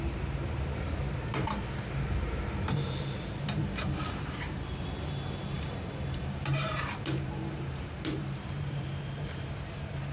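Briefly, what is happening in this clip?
Metal spatula knocking and scraping against the side of a large kadai as grated carrots are stirred in milk: a scattering of sharp clinks.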